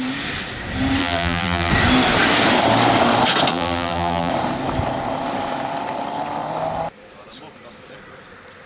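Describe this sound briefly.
Rally cars driven hard on a gravel stage, engines revving and changing pitch through the gears.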